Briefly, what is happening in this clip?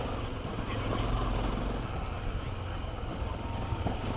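A light motorcycle's engine running steadily while under way, with heavy low rumble throughout.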